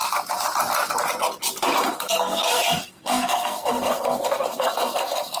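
Sheet-metal breaker panel cover being handled, giving irregular metallic clinks and rattles, loudest about one and a half and two and a half seconds in.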